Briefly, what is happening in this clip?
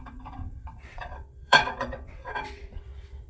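Microwave door being opened and a glass measuring cup knocked and clinked as it is handled: scattered clicks and knocks.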